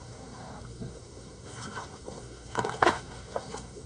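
A page of a picture book being turned by hand: faint handling clicks, then a short cluster of louder paper rustles about three seconds in.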